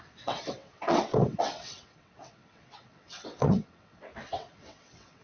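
Two darts striking a bristle dartboard about two seconds apart, each a sharp hit, with faint handling noises between them.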